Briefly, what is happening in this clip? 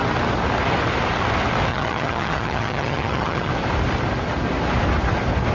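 Wind rushing over the microphone with road noise while filming from a moving vehicle.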